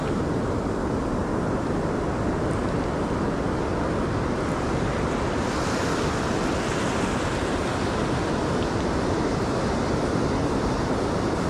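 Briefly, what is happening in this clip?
Steady wash of ocean surf breaking on a beach, with wind rumbling on the microphone.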